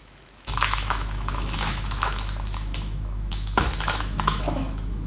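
Plastic wrapper of a Tim Tam pack crinkling and crackling as it is torn open by hand, starting about a second in, with a few sharper crackles among the rustling.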